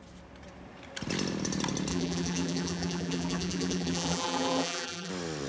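Modified Robin 411 two-stroke brush-cutter engine starting up about a second in and running steadily, then revved by hand near the end, its pitch falling and rising again.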